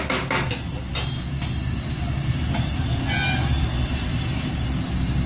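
A steel spatula clinks against a stainless steel pan a few times in quick succession right at the start. After that comes a steady low hum with a faint sizzle from the frying onions, tomatoes and green chillies.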